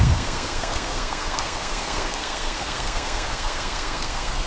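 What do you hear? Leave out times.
Steady hiss of running water.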